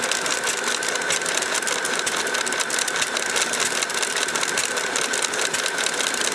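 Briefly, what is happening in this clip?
Lorenz single-cylinder stationary engine running steadily, belt-driving a grain mill that is crushing maize kernels into feed.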